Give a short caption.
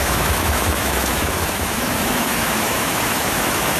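Heavy rain pouring onto a flooded street: a dense, steady hiss.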